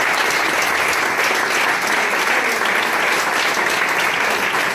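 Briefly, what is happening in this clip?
An audience of a few dozen people applauding steadily.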